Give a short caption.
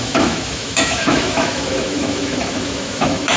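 Alu vadi slices deep-frying in hot oil in a kadhai with a steady sizzle.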